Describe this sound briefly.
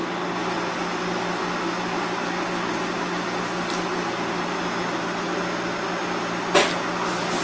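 Steady machine hum from kitchen equipment, with a constant low tone.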